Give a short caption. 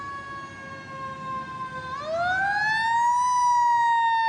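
Fire truck siren, first winding down over a heavy engine rumble that breaks off abruptly.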